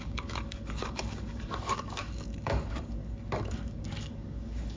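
Small cardboard toy-car box being opened by hand: scattered clicks, scrapes and rustles of the card flap and packaging, with a sharp click right at the start and two more a little past the middle.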